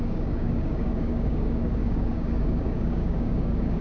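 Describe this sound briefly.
Scania K230UB bus's five-cylinder diesel engine idling steadily, heard from inside the passenger cabin as a constant low rumble with a steady hum.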